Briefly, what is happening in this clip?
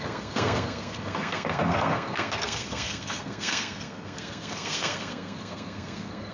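Kitchen handling noises as crusty round bread is cut open with a knife at a steel counter.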